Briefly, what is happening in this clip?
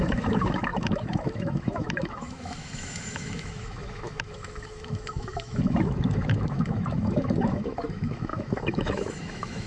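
Scuba diver breathing through a regulator underwater.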